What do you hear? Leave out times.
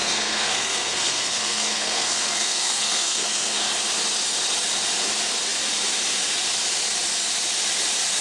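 BR Britannia-class 4-6-2 steam locomotive 70014 and its coaches running through a station, heard as a loud, steady hiss.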